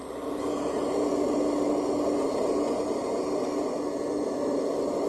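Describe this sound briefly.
RC Liebherr R970 SME model excavator's motor whining steadily while the arm and bucket work.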